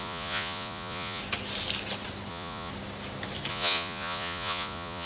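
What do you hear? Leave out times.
Sterile surgical gloves being pulled on and plastic and paper wrappings handled.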